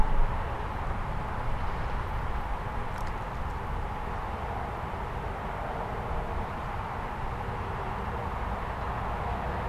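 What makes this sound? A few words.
wind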